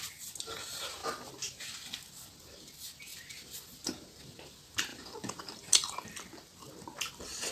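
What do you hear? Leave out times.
Close-miked chewing and lip-smacking of a mouthful of fish curry and rice, many short wet clicks at an uneven pace.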